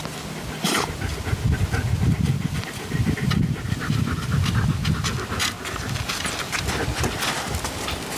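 An animal breathing heavily close by in quick, rhythmic breaths, with one loud sharp blow about half a second in.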